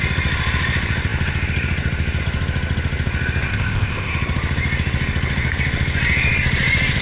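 ATV engine idling steadily, a low even pulsing, getting a little louder near the end.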